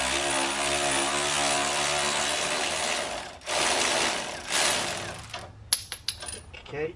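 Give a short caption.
Cordless power tool running a socket on the upper nut of a sway bar end link, spinning the already broken-loose nut off.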